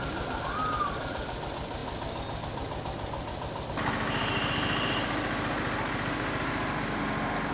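Small engine running as a three-wheeled auto-rickshaw drives through floodwater. About halfway through, the sound changes abruptly to a different, steadier engine-like noise.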